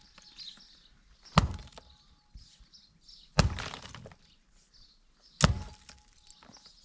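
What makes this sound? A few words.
impacts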